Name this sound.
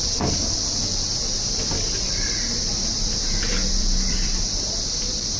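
jug lid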